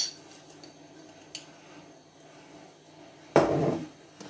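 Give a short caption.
A spoon beating rapidly against a ceramic coffee cup, whipping coffee into foam.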